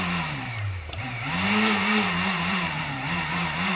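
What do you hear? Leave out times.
1500-watt heat gun's fan motor running with its pitch wobbling rapidly and sagging deeply several times, as a loose hot wire is made to arc at the receptacle and keeps interrupting its power, with sharp crackles from the arc. The motor keeps running throughout: the combination AFCI breaker feeding it is not tripping on the series arc.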